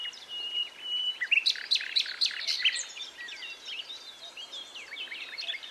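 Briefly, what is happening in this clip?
Common nightingale singing: a string of varied phrases made of rapid repeated notes, trills and whistles, separated by short pauses.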